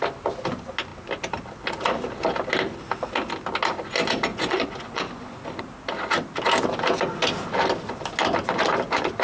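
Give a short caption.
A ratchet wrench clicking in quick runs of strokes with short pauses, tightening a seat belt's shoulder anchor bolt into the car's roof rail.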